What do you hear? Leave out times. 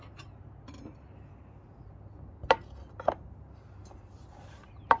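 Kitchen knife dicing a shallot on a wooden chopping board.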